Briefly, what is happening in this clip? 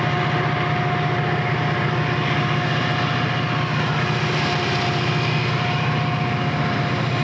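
Four EMD six-axle diesel locomotives working hard in notch 8 (full throttle), climbing a 3.5% grade under a heavy train. Their engines make a steady, loud drone with a constant high whine over it.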